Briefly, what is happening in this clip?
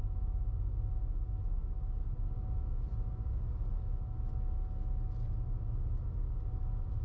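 A large engine running at a steady speed: a deep rumble with a constant hum above it.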